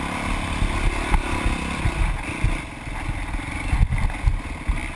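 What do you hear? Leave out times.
Dirt bike engine revving up and down through the gears as it races over rough off-road trail, with sharp knocks and rattles from the bike over bumps.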